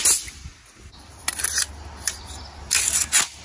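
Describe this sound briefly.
Porter-Cable pneumatic brad nailer firing nails into a wooden frame: a series of sharp pops, about seven in all, several coming in close pairs.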